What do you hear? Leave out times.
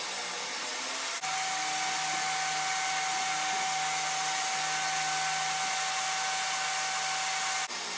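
Table saw running and ripping a thick reclaimed Douglas fir beam, a steady hiss with a whine that comes and goes.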